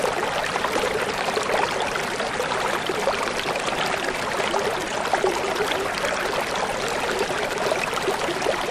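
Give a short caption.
Steady running water, like a stream, an even rushing with no breaks or changes.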